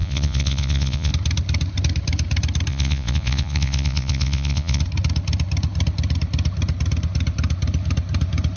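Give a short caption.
Harley-Davidson FXSB Breakout's V-twin engine idling steadily, a loud, deep exhaust beat of rapid even pulses.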